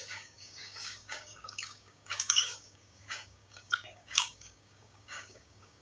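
A person chewing a mouthful of rice and crunchy kerupuk crackers close to the microphone: irregular crisp crunches, strongest about two and a half seconds in and again a little past the middle.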